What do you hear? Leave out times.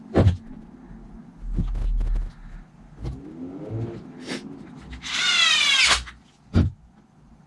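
Cordless electric screwdriver running in two short bursts, each a rising motor whine, driving screws into an RC car transmission case. Small clicks and knocks of plastic parts and screws being handled come between the bursts.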